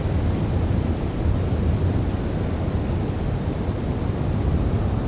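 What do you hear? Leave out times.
Wind blowing over an outdoor camera microphone: a steady low rumble that swells and eases with the gusts.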